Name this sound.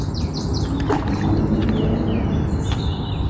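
bird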